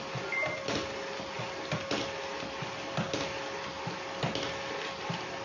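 Neato robot vacuum running with a steady motor whine, broken by sharp clicks about once a second, some in pairs, as it jerks in place. The robot is malfunctioning and reports its bumper stuck.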